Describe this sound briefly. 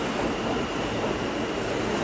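R160 subway train pulling out of the station and running past.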